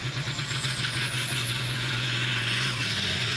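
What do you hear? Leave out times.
Pro farm pulling tractor's diesel engine running flat out under full load as it drags the weight sled, a steady heavy engine note with a hiss above it that grows slowly louder through the pull.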